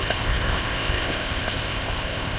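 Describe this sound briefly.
Boat engine running steadily, a low hum with no change in speed.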